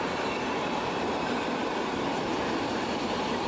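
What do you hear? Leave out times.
Italo ETR575 high-speed electric train pulling out of a station, its cars rolling past with a steady, loud rumble of wheels on rail.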